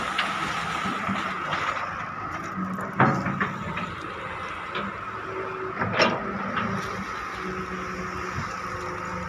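Wheeled excavator's diesel engine and hydraulics running steadily under load as it swings and digs gravel. At the start, gravel spills from the bucket into the steel dump-truck bed. Two sharp knocks come about two and a half and five and a half seconds in.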